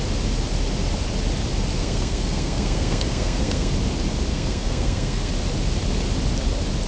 Berlin Wall of Sound, BMX point Pechsteinstrasse 080909
Berlin, Germany